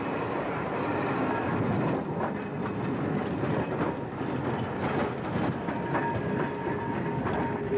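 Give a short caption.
Vintage Munich tram, a motor car with a trailer, rolling past at close range, its wheels clattering over rail joints.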